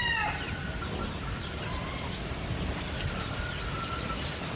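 A rooster's crow trails off in falling tones in the first half-second. After it comes quiet rural background with a few faint bird chirps and short calls.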